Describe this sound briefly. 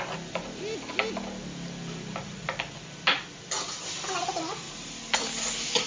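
Scraping and tapping of a plastic cup against a stone mortar.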